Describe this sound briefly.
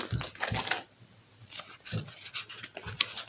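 Magic: The Gathering foil booster pack wrapper crinkling and tearing as it is pulled open, with the cards inside rustling as they slide out. It comes as a run of irregular crackles and small clicks in several spells.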